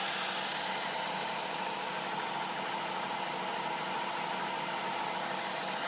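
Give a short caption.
A click.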